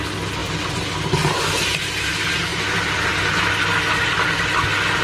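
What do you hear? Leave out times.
Pieces of lamb frying and sizzling in oil with onions in a stainless steel pot. A metal spoon stirs them, scraping and clicking against the pot again and again.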